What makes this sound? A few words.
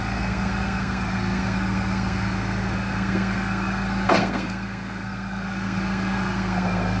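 backhoe engine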